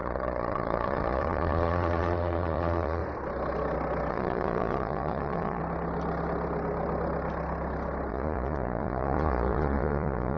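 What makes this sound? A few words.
tractor engine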